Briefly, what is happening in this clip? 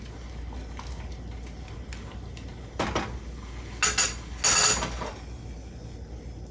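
Kitchen clatter: a wooden spoon and metal utensils knocking against a saucepan and being set down on a small dish. There are a few sharp clinks.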